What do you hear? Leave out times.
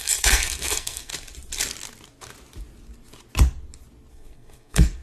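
Trading card packs being torn open by hand, their plastic wrappers tearing and crinkling in repeated bursts, with sharp knocks of card handling in between.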